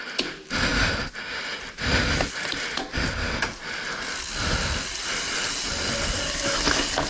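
Mountain bike ridden slowly uphill along a narrow skinny, with the rider breathing hard in uneven bursts and scattered clicks and knocks from the bike.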